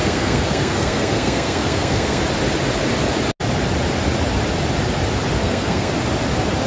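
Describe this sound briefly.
Jaldhaka river rushing through whitewater rapids: a loud, steady roar of churning water.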